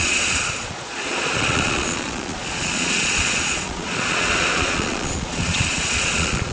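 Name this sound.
cow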